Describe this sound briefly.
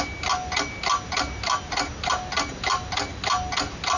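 A clock ticking with steady, evenly spaced ticks that go on without a break.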